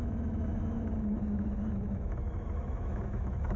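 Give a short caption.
Onboard sound of a Traxxas X-Maxx RC monster truck driving over grass: a steady, loud low rumble from the ride, with the electric motor's whine rising and falling in pitch as it speeds up and slows.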